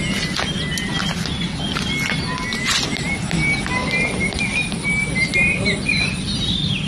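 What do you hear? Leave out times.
Small birds chirping in a warbling run for the first two-thirds, over a steady low hum, with scattered sharp clicks and taps.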